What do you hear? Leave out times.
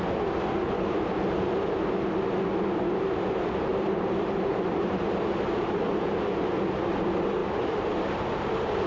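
Steady rush of wind on the microphone and tyre rumble from a bicycle descending a paved road at speed, with a faint hum underneath that drifts slightly in pitch.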